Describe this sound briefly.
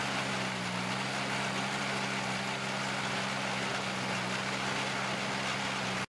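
Feucht OB Future II fallen-fruit harvester running as it loads apples into its bin: a steady low hum of machinery under dense, even noise.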